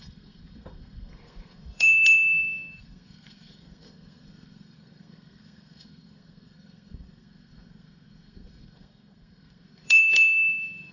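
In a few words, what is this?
chime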